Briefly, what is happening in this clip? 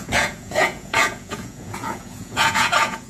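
A steel spoon scraping and stirring a crumbly gram-flour (besan) zunka mixture against a metal pan, in irregular rasping strokes.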